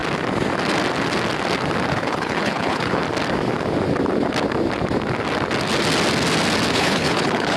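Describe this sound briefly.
Strong wind buffeting the microphone over storm surf breaking and washing up a sandy shore, a loud, steady rush.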